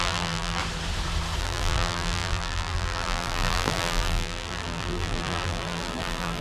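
Skis sliding and hissing over packed snow, with wind buffeting the camera's microphones as a low rumble.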